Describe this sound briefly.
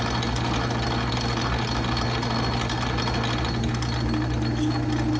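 Atlas metal lathe running steadily, its spindle on freshly re-shimmed babbitt bearings, while a parting tool cuts into a spinning bar of 4140 steel. A steady low hum runs under a dense mechanical drive and cutting sound.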